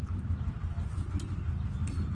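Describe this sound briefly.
A steady low engine-like drone, with a few faint clicks over it.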